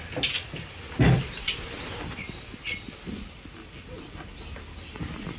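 Two dull thumps, one at the start and a louder one about a second in, then a quiet room with a few faint bird chirps from outside.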